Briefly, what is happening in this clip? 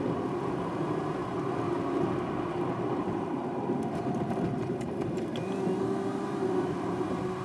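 Car cabin noise while driving.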